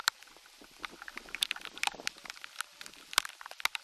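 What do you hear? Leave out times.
Rain falling.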